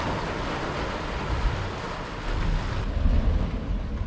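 Dragon's Mouth Spring, a hot spring in a cave: water churning and sloshing in the steaming cave mouth, a steady rushing like surf over a deep low rumble.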